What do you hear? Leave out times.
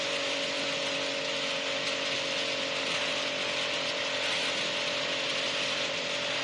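Challenger ultralight's liquid-cooled engine and pusher propeller running steadily at taxi power, holding an even pitch with no change in speed.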